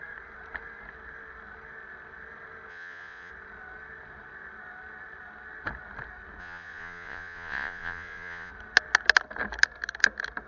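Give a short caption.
Bicycle riding along an asphalt street: a steady whirring hum.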